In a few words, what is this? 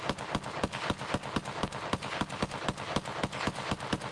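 rifle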